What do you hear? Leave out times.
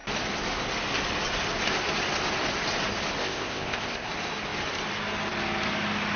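Tractor engine running steadily with a round baler in tow.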